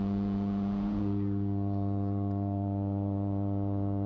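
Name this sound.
turboprop airplane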